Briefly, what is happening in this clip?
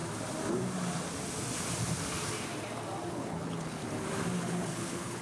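Jet ski engine revving up and down as the craft carves and spins in tight turns.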